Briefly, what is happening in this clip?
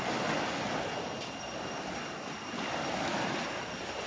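Surf washing onto a sandy beach.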